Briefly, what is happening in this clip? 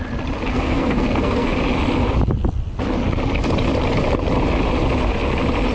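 Mountain bike descending a downhill trail, heard from the rider's camera.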